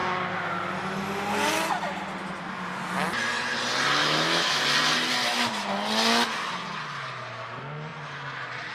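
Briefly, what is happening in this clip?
Nissan Silvia S14 drift car's engine revving up and falling back again and again as it slides through corners.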